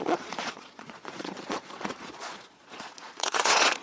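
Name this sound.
zipper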